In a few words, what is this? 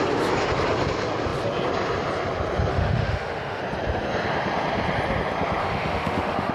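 helicopter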